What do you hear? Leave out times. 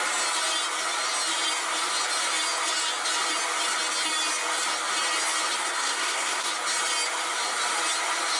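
Electric hand planer cutting a maple cue shaft blank: the motor starts at once and runs steadily, with the rasp of a light cut.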